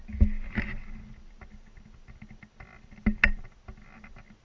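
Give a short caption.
Handling noise on a hand-held, pole-mounted camera.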